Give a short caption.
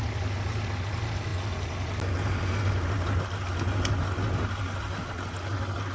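Yamaha 115 outboard motor on a Carolina Skiff running steadily, a low drone under some water and wind noise.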